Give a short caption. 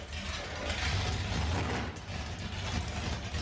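Freshly installed pickup truck engine on new EFI, running steadily.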